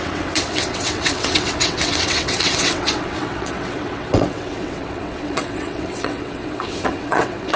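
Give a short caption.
A hand pepper mill being twisted over a stainless steel bowl of salad: a quick run of small crackling clicks.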